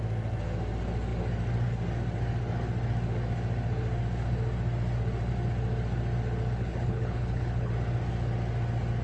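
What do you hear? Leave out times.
Vintage tractor engine running steadily while driving, heard from the driver's seat.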